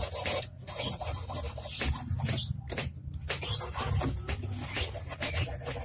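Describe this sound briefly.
A small hand file rasping against the steel wire of a handmade eel-fishing hook held in a clamp, in quick repeated strokes.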